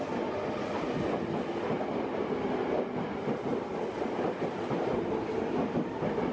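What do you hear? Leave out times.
Tokyo Metro 03 series electric train pulling away from a station platform.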